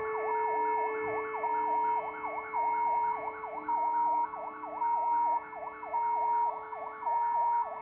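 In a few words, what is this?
siren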